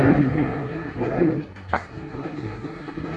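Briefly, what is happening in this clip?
Wooden armoire being pushed and rocked across a ceramic tile floor.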